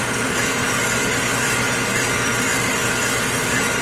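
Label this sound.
coffee roaster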